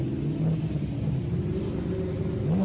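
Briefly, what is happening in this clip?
McLaren 570S twin-turbo V8 running at low revs as the car pulls away slowly.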